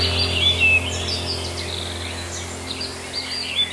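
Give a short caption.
Small birds chirping and twittering over a low steady drone.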